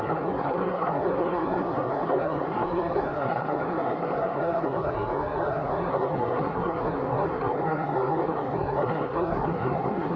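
Steady drone and rush of air inside the cockpit of a Colomban CriCri jet descending low, even and unchanging throughout.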